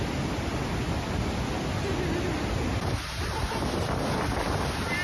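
Steady rush of Niagara Falls' falling water with wind buffeting the microphone. A brief high-pitched call near the end.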